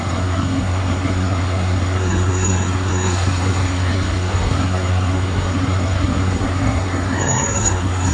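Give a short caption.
Two short toots of a locomotive horn.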